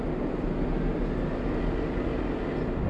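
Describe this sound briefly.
Jeep Wrangler driving on a dirt forest trail: steady engine and tyre rumble with rattling.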